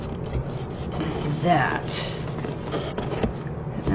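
Hands rubbing and pressing a cardstock roof panel down onto a cardboard box, a soft paper-on-paper rubbing. About two seconds in there is a short wordless voice sound.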